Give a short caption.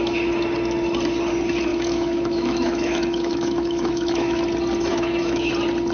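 Tylr TYL-IM2200GS portable ice maker running, its water pump giving a steady hum while water trickles and splashes into the tray, the fill stage of an ice-making cycle.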